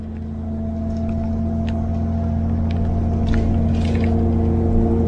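Steady low drone of a bus running along a road, heard from inside the cabin, with a few steady tones above it, gradually growing louder, and occasional light rattles.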